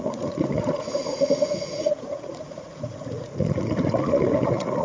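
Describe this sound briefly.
Muffled underwater noise.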